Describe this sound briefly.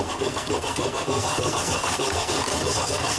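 A small glue brush scrubbing against the spruce top of an old violin, working glue into an open crack: a dense, fast scratchy rubbing on wood.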